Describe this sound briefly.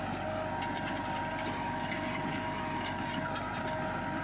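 Massey Ferguson 375 tractor's four-cylinder diesel engine running steadily under load as it pulls a 16-disc offset harrow through the soil.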